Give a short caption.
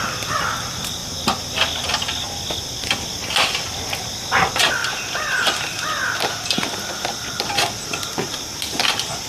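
Shovels digging by hand into hard, rocky clay.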